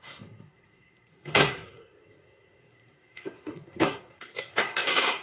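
Metal cookware clattering: one loud clank about a second in that rings on briefly, then a quick run of clinks and scrapes.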